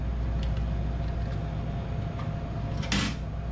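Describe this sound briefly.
Eggs knocked sharply on a stainless steel bowl a few times.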